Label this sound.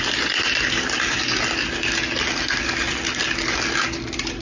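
pepper grinder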